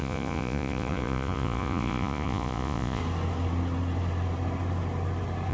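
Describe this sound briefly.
Steady low drone of heavy vehicle diesel engines, a large bus and trucks working up a steep hairpin bend, with no sudden changes.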